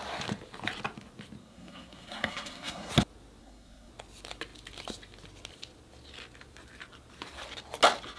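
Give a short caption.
Hands handling unboxed packaging: irregular rustling and crinkling.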